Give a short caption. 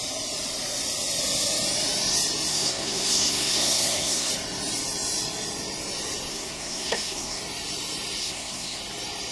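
Oxy-fuel torch flame hissing steadily as it is held on the steel of an excavator stick, heating it, with brief louder flares now and then.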